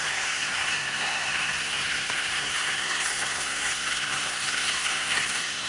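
Battery-powered toy train engine running on wooden track: a steady motor and gear whine, with a few light clicks from the track.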